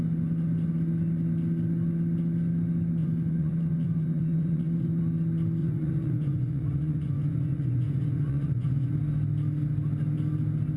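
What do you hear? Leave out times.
Tow boat's engine running steadily at towing speed, a constant low drone over the rushing wash of its wake.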